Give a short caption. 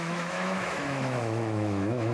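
Mitsubishi Lancer Evolution rally car's engine revving up and down over and over as the car is slid around a tight course on wet, slushy tarmac.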